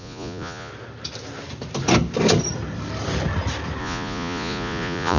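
A shop door being unlatched and pushed open with two sharp clacks a little after one and a half seconds in. A steady rush of outdoor noise follows, then a single heavy thud near the end as the door swings shut.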